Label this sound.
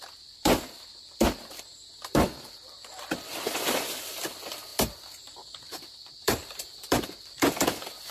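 machete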